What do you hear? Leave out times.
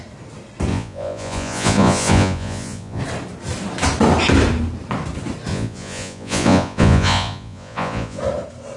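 Sneakered feet landing on the floor during jump squats.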